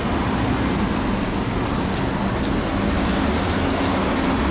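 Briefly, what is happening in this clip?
Cars driving past at low speed, a steady traffic noise.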